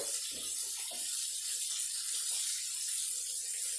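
Kitchen sink tap running while hands are washed under it, with a few small knocks in the first second or so.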